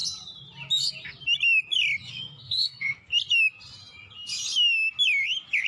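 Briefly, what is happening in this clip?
Oriental magpie-robin singing.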